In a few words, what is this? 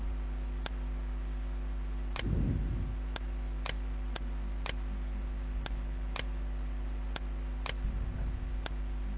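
ticking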